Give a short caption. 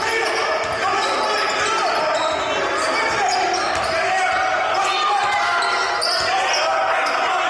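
Basketball dribbled and bouncing on a hardwood gym floor, over constant shouting and chatter from players and spectators, echoing in a large gym.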